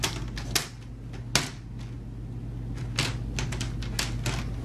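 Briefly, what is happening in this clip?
Plastic screen bezel of an HP Pavilion 15 laptop being pressed onto the display lid, its clips snapping into place in a series of irregular sharp clicks.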